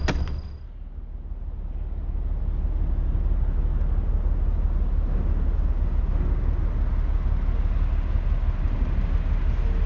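A taxi's rear door shuts with a single sharp knock just after the start, followed by steady low rumbling noise.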